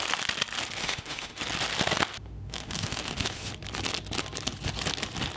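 Sealed plastic Maggi noodle packet crinkling and crackling as the dry noodle block inside is crushed into pieces by hand, with a short pause about two and a half seconds in.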